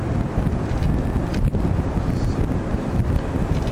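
Wind buffeting the microphone, a steady loud rumble.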